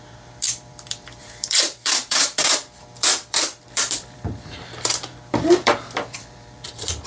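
Clear packing tape pulled off its roll in a quick series of about ten short, sharp rips, followed by a few lighter clicks and knocks as the roll is put down on the bench.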